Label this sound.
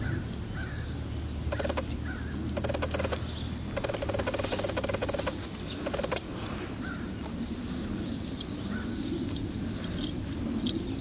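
outdoor ambience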